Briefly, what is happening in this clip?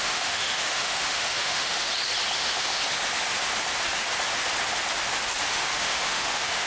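Steady rush of flowing stream water, an even hiss.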